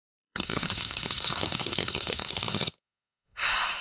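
A hit from a glass water pipe: about two seconds of bubbling and crackling as someone draws on it, then a short breathy exhale about three and a half seconds in.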